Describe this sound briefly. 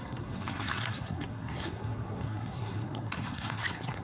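Wet, sticky squelching of a gloved hand kneading raw chicken pieces in a thick tomato-and-chili-paste marinade in a bowl, in irregular short squishes, over a steady low hum.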